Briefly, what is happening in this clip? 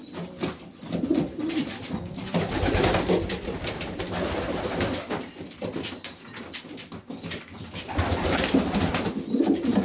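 Domestic pigeons cooing over and over in a small loft, the low calls overlapping from several birds, with scattered sharp taps among them.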